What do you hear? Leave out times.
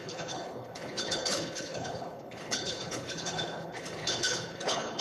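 Cable-pulley machine working through repeated pulls.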